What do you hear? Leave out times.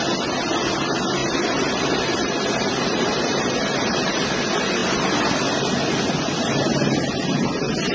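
Jet engines of a large transport aircraft running loud and steady close by, mixed with wind buffeting the microphone.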